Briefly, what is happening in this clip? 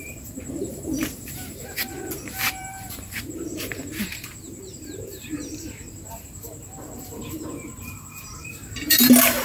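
Doves cooing softly over and over, with a few faint small-bird chirps.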